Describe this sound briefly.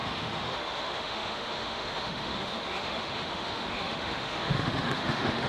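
Steady rain pattering on a tin roof.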